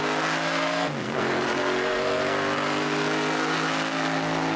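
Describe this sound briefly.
Race car's all-forged small-block Chevrolet V8 at full throttle, heard from inside the cockpit. Its pitch climbs and drops again and again as the car accelerates, shifts gear and slows for corners.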